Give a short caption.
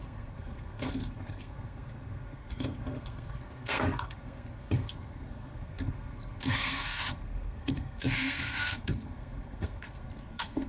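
Hard plastic parts of a hobby RC car's chassis and suspension clicking and knocking as they are handled and taken apart.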